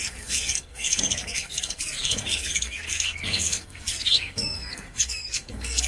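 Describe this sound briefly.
A flock of budgerigars chattering and chirping, many quick high chirps overlapping without pause.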